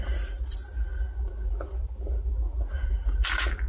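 Soft handling of the fabric bag and its plastic Wonder Clips: faint rustles and small clicks over a low steady hum, with one brief louder rustle about three and a half seconds in.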